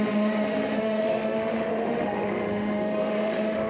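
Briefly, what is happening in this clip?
Race car engines running at speed, their pitch rising and falling again and again as cars go by, over a steady drone.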